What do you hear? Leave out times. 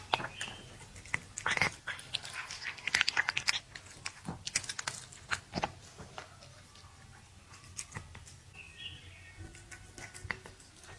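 Cat chewing and biting raw venison: sharp, moist chewing clicks and lip smacks in irregular clusters.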